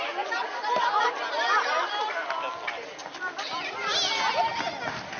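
Many overlapping children's voices shouting and calling out during a youth football game, with one high call about four seconds in.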